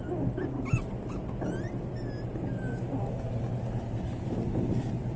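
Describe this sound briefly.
Young puppies whimpering, with many short, high, gliding squeaks scattered throughout, over a steady low hum.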